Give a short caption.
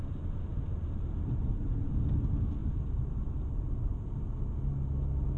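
Car engine and road noise heard inside the cabin: a steady low hum whose pitch shifts a few times as the engine works up a mountain grade.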